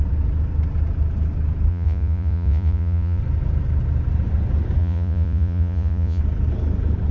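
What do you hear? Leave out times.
Citroën Jumper minibus engine idling: a steady low rumble that holds at an even level, with scattered small clicks and knocks.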